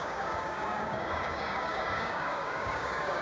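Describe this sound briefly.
Basketball game crowd in a large arena: many voices chattering and calling out, with the dull thuds of a basketball being dribbled on the hardwood court.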